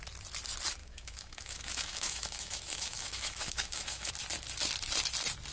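Plastic film wrapper of a tissue-paper packet crinkling and tearing as it is worked open by hand, an irregular run of crackles with the sharpest ones near the end.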